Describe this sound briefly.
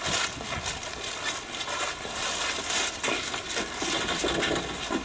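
Footsteps crunching on a thinly snow-covered walk, with coat rustling and scattered clicks and knocks.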